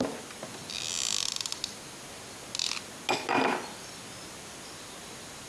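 Close handling of small glitter-foam craft pieces. There is a sharp click, then a rasping scrape of about a second broken by fast ticks, and a few sharp clicks and rubs about two and a half seconds in.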